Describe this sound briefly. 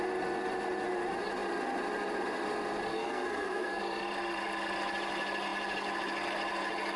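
Milling machine running steadily, its spindle turning a stack of silver steel cutter blanks against a fixed tool that cuts them to diameter.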